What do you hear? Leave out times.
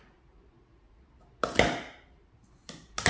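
Blue plastic sport stacking cups sliding and clattering together as the pyramids are taken down into nested stacks.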